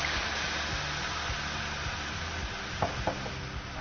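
White wine hitting a hot stainless steel pan of toasted arborio rice, sizzling and steaming as it deglazes the pan, the hiss easing slightly as it goes. A couple of light knocks from the spatula come about three seconds in.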